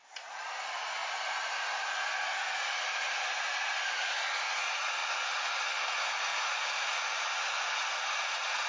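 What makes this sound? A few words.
heat gun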